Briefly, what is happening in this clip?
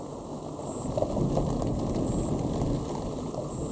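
Thunder.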